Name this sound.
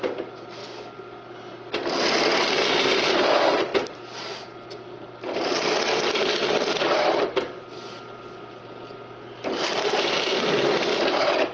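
drill press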